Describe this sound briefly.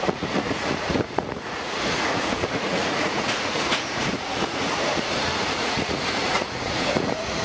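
EF210 DC electric locomotive and its long train of container wagons passing through at speed: a continuous rushing rumble of wheels on rail.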